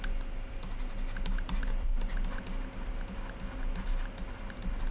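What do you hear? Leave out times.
Stylus on a tablet screen during handwriting: a run of faint, irregular small clicks and taps.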